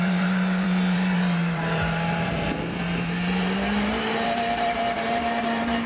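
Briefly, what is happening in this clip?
Car doing a burnout: the engine is held at high revs at a steady pitch while the spinning rear tyres squeal.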